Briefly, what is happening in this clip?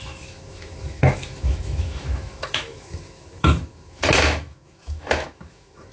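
Kitchen utensils knocking and scraping against dishes: about half a dozen sharp knocks spread out.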